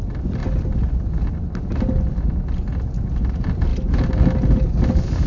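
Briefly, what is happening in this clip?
Road noise inside a van driving over a bumpy sand road: a steady low rumble with frequent small knocks and rattles, louder at moments.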